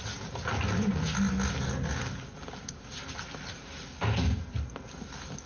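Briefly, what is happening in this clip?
A large padded gaming chair being shifted and rolled.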